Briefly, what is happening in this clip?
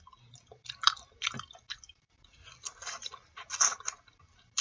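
Close-miked wet mouth sounds of eating boiled artichoke leaves: the leaves scraped between the teeth and chewed, heard as irregular short smacks and clicks with brief pauses.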